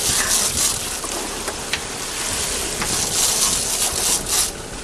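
Wind buffeting the microphone over the rush of sea water against a boat, swelling and easing, with a couple of faint clicks.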